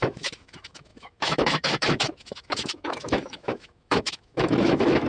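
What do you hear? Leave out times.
Irregular metal clanks, knocks and rattles as a Ford Ranger 2.0 engine and transmission, hanging from a hoist chain, are pushed and shifted by hand into a car frame. The sounds come in bursts.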